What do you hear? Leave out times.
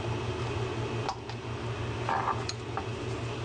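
Steady low mechanical room hum, with a few sharp, scattered metal clicks as a small steel pick works an E-clip off a spinning reel's gear shaft.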